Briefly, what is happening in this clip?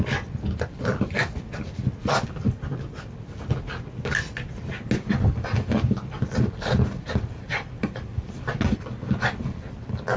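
A dog panting as it climbs on, pushes and mouths a plastic ride-on zebra toy, with many small knocks, thumps and rubbing sounds from the toy.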